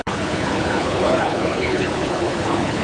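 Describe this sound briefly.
Deep oil in a huge frying pan sizzling and bubbling steadily as fish fries.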